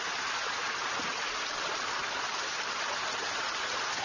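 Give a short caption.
Water in a tank crowded with eels, rushing and splashing steadily like a stream.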